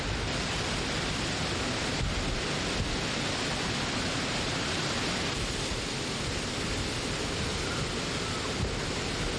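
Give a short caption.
Wind blowing as a dense, steady rush with no gusting breaks, its higher hiss swelling and easing slowly.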